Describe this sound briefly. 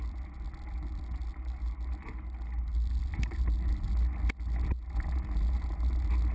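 Heavy wind buffeting and ride rumble on an action camera's microphone as a mountain bike rolls fast along dirt singletrack.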